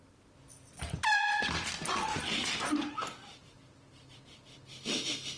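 A short, loud blast from a handheld air horn about a second in, followed by a second or two of noisy scuffling clatter and another brief noisy burst near the end.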